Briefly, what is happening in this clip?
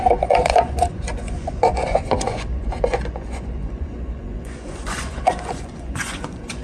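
Handling noise from a small car-audio DSP unit held and turned in the hand: light clicks, knocks and rubbing of its case.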